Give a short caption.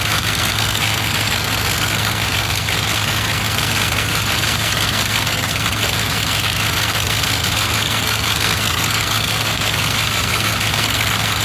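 Rolls-Royce Merlin V12 and Bristol Hercules sleeve-valve radial aero engines running at a steady idle on their trailer test rigs, propellers turning, with a deep steady hum that does not change.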